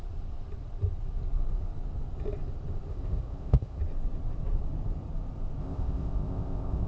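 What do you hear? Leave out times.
Steady low rumble of a car driving at motorway speed, heard from inside the cabin: engine and tyre noise with a few faint clicks.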